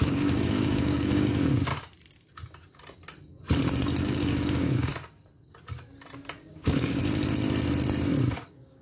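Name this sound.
brush cutter engine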